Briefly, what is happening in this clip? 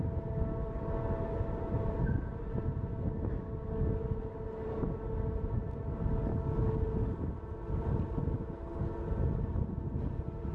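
Steady machinery hum from the moored MS Artania cruise ship, several even tones held throughout, with wind buffeting the microphone in low gusts.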